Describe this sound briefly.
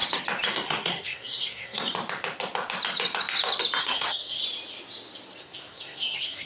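Birds chirping in several bouts of quick high trills that fall in pitch, over a dense, fast ticking.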